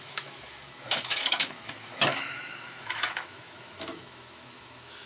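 Keys on a Compaq C700 laptop's keyboard being pressed during start-up to keep it from booting straight into Fedora: irregular sharp clicks, with a quick run of several about a second in and the loudest single click a little past two seconds.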